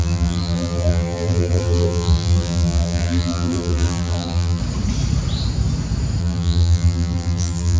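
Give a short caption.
Outdoor background noise with a steady low rumble, over which small birds chirp repeatedly.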